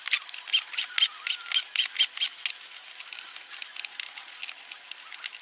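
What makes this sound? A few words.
scraping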